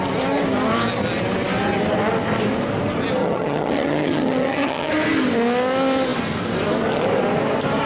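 Several VW Beetle race cars' engines racing on a dirt autocross track, the engines overlapping and revving up and down as they accelerate and shift gears.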